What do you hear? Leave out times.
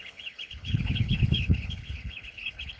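Many small birds chirping and twittering without pause in a dense chorus.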